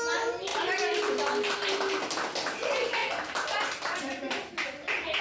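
A group of children and adults clapping, with many quick, uneven claps starting about a second in, over children's excited voices.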